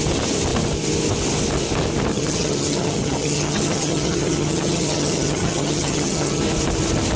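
A boat engine running steadily while the boat moves over the river, with water rushing past and wind buffeting the microphone.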